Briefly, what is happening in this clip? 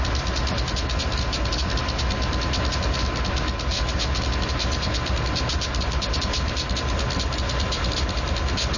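CSX diesel-electric freight locomotives running at close range: a loud, steady, heavy low rumble with a fast rattling beat and a thin steady whine above it.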